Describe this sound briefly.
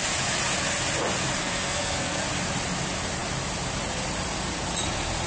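An engine running steadily.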